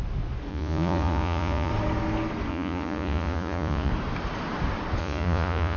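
Car driving, with wind buffeting the camera microphone as a steady deep rumble. An engine note rises in pitch from about half a second in, as if accelerating.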